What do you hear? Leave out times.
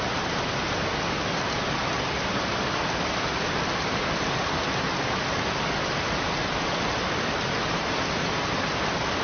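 Recorded rain falling steadily, an even hiss with no thunder or single drops standing out.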